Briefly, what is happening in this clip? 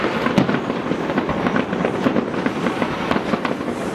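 Aerial fireworks display: dense, continuous crackling and popping of bursting shells, with many small reports close together and no pauses.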